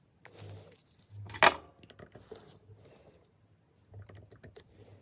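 Small handling noises of nail-art tools at a table: soft rustles and light taps, with one sharp click about one and a half seconds in.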